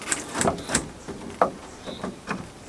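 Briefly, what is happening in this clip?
Irregular knocks and taps.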